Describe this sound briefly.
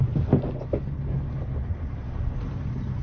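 Fishing boat's engine running with a steady low hum.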